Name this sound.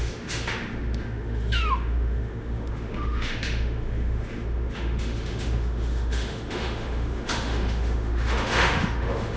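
kitten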